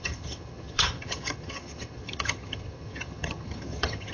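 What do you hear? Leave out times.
Crinkles and sharp clicks of a small clear plastic bag being handled and pulled off an Apple USB power adapter. The snaps come irregularly.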